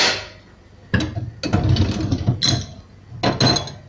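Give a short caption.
Dishwasher wire racks and dishes being handled.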